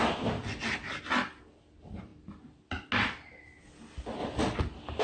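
Kitchen knife cutting raw beef on a wooden cutting board: a quick run of chops, then scattered light taps and two sharp knocks on the board, about two and a half and five seconds in.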